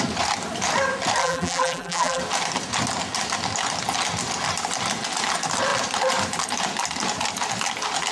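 Many horses' hooves clip-clopping on asphalt as a mounted troop walks past close by: a dense, irregular clatter of hoof strikes.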